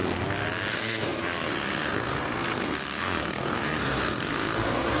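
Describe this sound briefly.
Several dirt bike engines revving hard together, their pitches rising and falling as the bikes climb a steep dirt hill.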